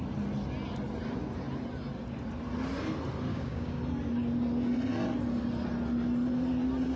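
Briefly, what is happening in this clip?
Limited late model race-car engines droning steadily at low speed under caution.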